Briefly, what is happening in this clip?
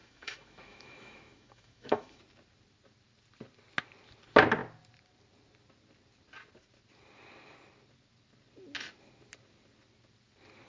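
Hands working a stripped radial wire and a small fork connector on a workbench, with tools handled and set down: scattered clicks and knocks with soft rustling between.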